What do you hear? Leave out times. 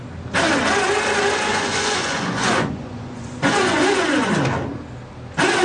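A motor-driven shop tool run in three bursts.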